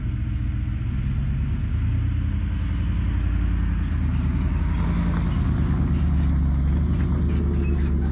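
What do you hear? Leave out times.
Ford F-150 pickup's engine running while it tows a trailer loaded with ATVs slowly forward.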